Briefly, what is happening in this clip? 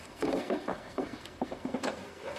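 Metal clunks and scrapes as a car alternator is worked by hand into its mounting bracket in the engine bay of a 2001 Nissan X-Trail.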